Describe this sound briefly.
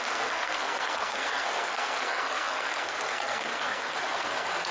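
Steady rain falling: an even hiss with a few sharper drop ticks now and then.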